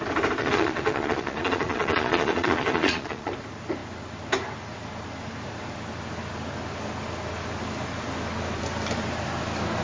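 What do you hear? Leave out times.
Narrowboat's Beta Marine diesel engine running steadily with a low throb.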